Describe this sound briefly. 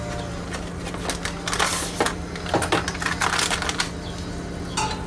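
Scattered light clicks, taps and rustles of cardboard boxes and a packet being handled on a kitchen counter, over a steady low hum.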